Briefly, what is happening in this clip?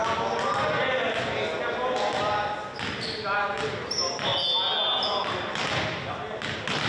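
Volleyball rally in a gymnasium: players shouting and calling to each other over repeated sharp smacks of the ball on hands and floor, with short high squeaks of shoes on the hardwood, all echoing in the hall.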